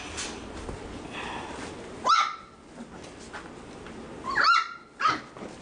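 Three-and-a-half-week-old puppies giving short, high-pitched yips while playing: one about two seconds in, a doubled yip a couple of seconds later, and a softer one right after it.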